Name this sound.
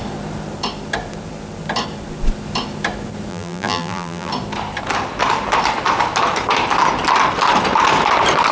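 horse hooves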